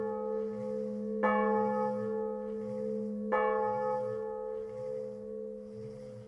Chaumont-Gistoux, Belgique - Bonlez, the bells
The Bonlez bell manually ringed in the tower. It's a very poor system and dirty place. This is not ringed frequently, unfortunately.